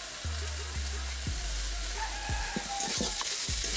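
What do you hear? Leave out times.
A long metal spatula stirring and scraping a potato and vegetable curry in a metal kadai, with many clinks against the pan over a steady frying sizzle.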